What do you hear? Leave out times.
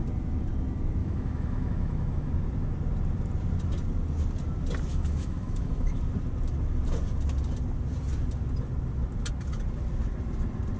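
Scania R520's V8 diesel engine running steadily at low speed as heard inside the cab.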